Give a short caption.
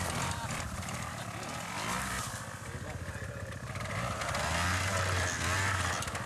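Twin-shock trials motorcycle engine running unevenly at low revs as the bike is ridden through a hillside section.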